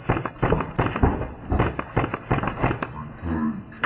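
Footsteps on a hard floor at a quick, even pace, about three a second, stopping near the end as voices start.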